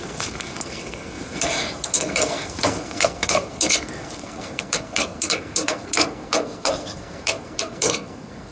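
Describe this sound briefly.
Metal chopsticks clicking and scraping against a small metal camping frying pan as bite-size meat is stirred: a quick run of sharp clicks, a pause.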